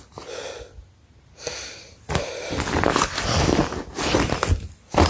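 Fabric backpack rustling as it is handled, a rough crackly stretch starting about two seconds in and lasting about two and a half seconds, followed by a single sharp click about five seconds in.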